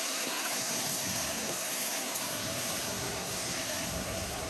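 Heavy rain falling steadily on pavement and parked cars, as an even hiss, with a low rumble building from about a second in and a faint steady hum underneath.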